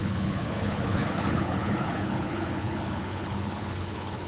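An engine running steadily at idle: a constant low hum that does not change in pitch, over a steady rushing noise.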